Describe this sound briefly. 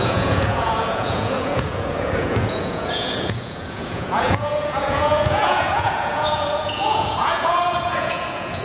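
A basketball bouncing on a hardwood court, with scattered impacts, in a large indoor sports hall.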